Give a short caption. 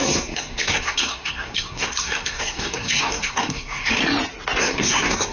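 Close-miked eating: hot and sour noodles slurped from the bowl, with chewing and wet lip-smacking in many short, quick smacks.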